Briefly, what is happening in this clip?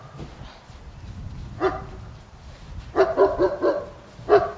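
A dog barking: a few single barks and one quick run of four or five barks in a row.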